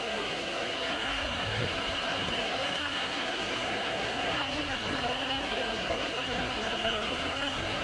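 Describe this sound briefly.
Vehicle engines idling steadily, with a constant high-pitched tone over the top and a few brief low rumbles.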